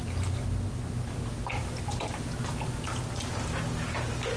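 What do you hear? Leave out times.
Milk poured from a carton into a cup.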